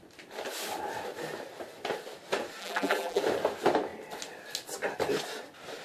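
Black plastic underlayment film rustling and crinkling as it is unrolled and smoothed along the floor, with irregular crackles and small taps throughout.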